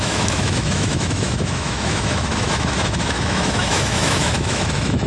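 Wind buffeting the phone's microphone on a moving open ride, a loud, steady, deep rush of noise.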